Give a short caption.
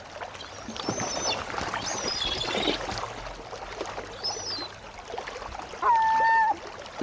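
Shallow river water rushing and splashing over rocks, with gulls flapping and splashing down into the water.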